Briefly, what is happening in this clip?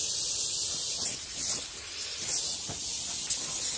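Steady hissing of an oxy-fuel gas torch flame playing on a two-stroke brush cutter's muffler, burning off the clogged oil residue that made the engine smoke heavily.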